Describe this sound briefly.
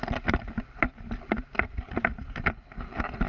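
Wind buffeting a camera microphone on a tandem paraglider in flight, in gusty, rumbling bursts.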